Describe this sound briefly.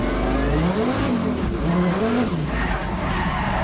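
Twin-turbo V10 engine of a Dodge Viper drift car heard from inside the cabin, revving up and down again and again as it drifts.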